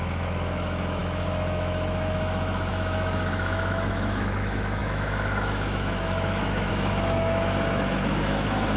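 New Holland 3630 tractor's three-cylinder diesel engine running hard under full load, rear wheels spinning in loose dry soil. Steady engine note with a thin, wavering whine above it.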